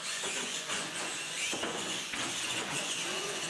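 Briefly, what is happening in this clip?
Radio-controlled monster trucks racing on a concrete floor.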